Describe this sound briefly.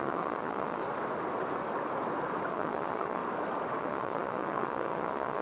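River water rushing steadily over rocks in shallow rapids.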